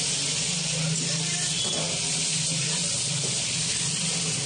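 Paneer cubes sizzling as they fry in oil in a pan, a steady hiss, with a couple of clicks near the end.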